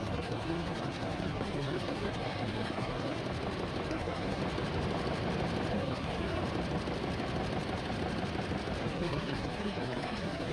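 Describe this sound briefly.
1911 marine-type triple-expansion steam engine running steadily with a dense, even mechanical clatter.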